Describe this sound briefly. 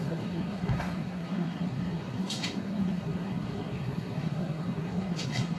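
Steady low rumble from the kitchen stove, with a few short clinks of dishes at irregular moments.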